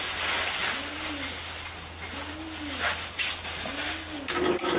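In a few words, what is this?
plastic bag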